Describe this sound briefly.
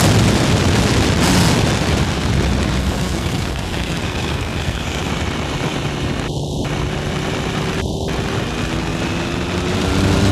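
Wind rushing over the microphone of a Triumph Tiger 1050 motorcycle at road speed, over its inline three-cylinder engine. The wind eases through a bend.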